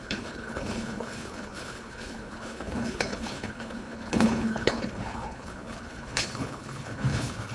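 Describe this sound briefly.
Pot of fish and bok choy soup simmering at a steady bubble, while a wooden spatula stirs it and knocks against the metal pot a few times.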